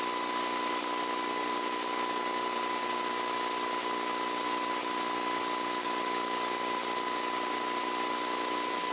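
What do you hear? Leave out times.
Steady hiss with a constant high whine and a low electrical hum, unchanging throughout: the background noise of an old videotape transfer.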